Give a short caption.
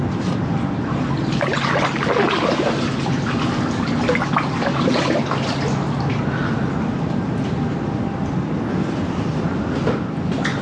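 Kayak paddle strokes in calm water: splashes of the blades and water trickling and dripping off the paddle, with a few sharp clicks.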